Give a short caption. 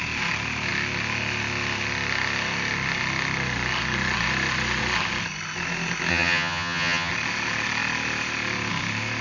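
Small DC motor running a homemade coconut grater, driving the grating drum through a belt, with a steady hum.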